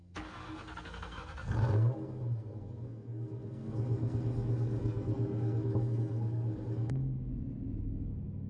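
Ford Mustang GT's 4.6-litre two-valve V8 under way. The engine revs up about two seconds in, pulls strongly and steadily, then eases off about seven seconds in.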